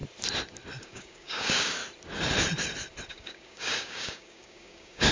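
A man laughing quietly under his breath, in about six short breathy bursts of exhaled laughter.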